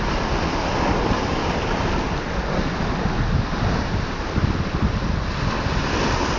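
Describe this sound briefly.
Strong wind buffeting the microphone over waves surging and breaking against a harbour pier, the rush of noise swelling louder several times.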